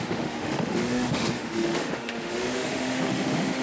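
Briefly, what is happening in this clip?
Scooter engine running at a steady pitch while riding, under heavy wind buffeting on the microphone.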